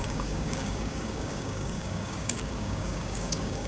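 Small plastic clicks and handling noise from a replacement cartridge being pushed onto a Gillette Venus razor handle, with a sharp click about two and a half seconds in and another about a second later.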